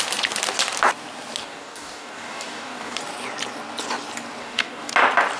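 Metal spoons clinking and tapping against ceramic bowls as several people eat: scattered light clicks, a few in quick succession near the start, then a louder little cluster of clatter a little after four and a half seconds in.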